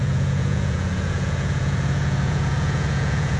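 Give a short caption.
Lincoln stretch limousine's engine running.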